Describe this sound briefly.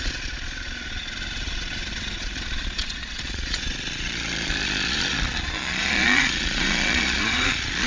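The 150 cc Apollo pit bike's engine heard from on board, revving up through the gears in several rising runs, over a steady low wind rumble on the camera.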